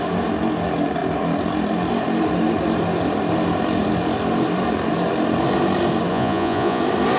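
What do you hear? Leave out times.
Motorcycle engine running hard at steady, high revs as it circles the vertical wall of a wall-of-death barrel, the sound enclosed by the drum.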